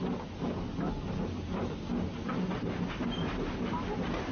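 Steam locomotive chuffing in an even rhythm of about two to three beats a second, with steady hissing.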